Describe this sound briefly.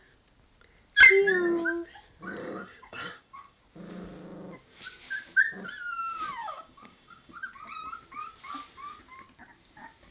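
Three-week-old puppies whining and yipping with short sliding squeals.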